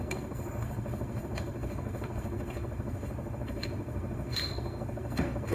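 Steady low hum with faint ticking as a tripod gimbal head's tension knob and its long screw are unscrewed by hand, then a couple of sharper clicks near the end as the knob comes free.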